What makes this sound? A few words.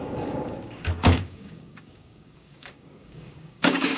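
door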